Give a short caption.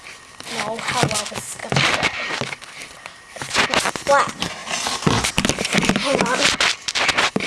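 Camera handling noise as it is picked up and repositioned among containers: repeated knocks, clicks and scrapes, with crinkling rustles of plastic and cardboard tubs being shifted. Some quiet mumbled speech comes in between.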